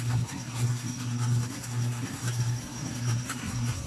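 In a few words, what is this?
paintbrush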